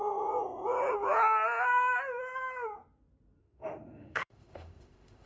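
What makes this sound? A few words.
dog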